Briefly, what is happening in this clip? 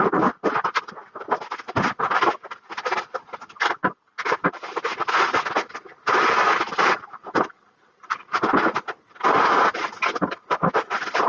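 Cardboard boxes and packing material being handled and pulled open, in irregular bursts of scraping and rustling with short pauses between them.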